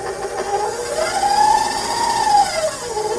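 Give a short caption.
KitchenAid Professional HD stand mixer with a flat beater, creaming butter and dark brown sugar.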